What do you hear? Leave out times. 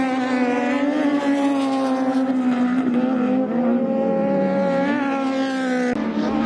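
Off-road race buggies' engines running hard at high revs, the pitch rising and falling with the throttle as they race past on the dirt track.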